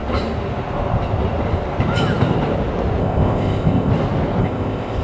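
Electric commuter train rolling slowly into the station with a steady low rumble, its wheels clacking a few times over the rail joints and points.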